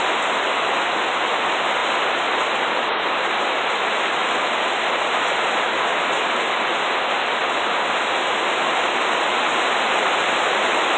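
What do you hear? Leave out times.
Steady rain falling, an even rushing hiss that does not let up.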